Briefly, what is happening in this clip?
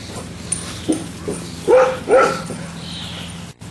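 Dog barking in play. A quick run of loud, high barks opens it.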